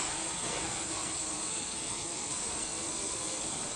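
CNC duplex milling machine's twin face-milling cutters cutting opposite sides of a steel block: a steady hiss of cutting with a constant high-pitched whine, and one short sharp click just after the start.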